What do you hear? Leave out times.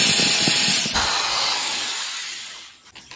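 Cordless drills boring pilot holes into pine slats, in repeated bursts.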